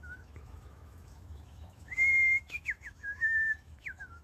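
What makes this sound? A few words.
whistling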